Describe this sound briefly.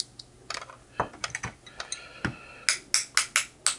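Sharp taps on a Commodore calculator's circuit board and LED display module: a few scattered taps.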